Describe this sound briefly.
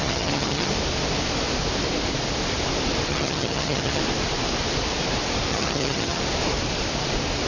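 Small stream cascading over mossy boulders into a pool: a steady, even rush of falling and running water.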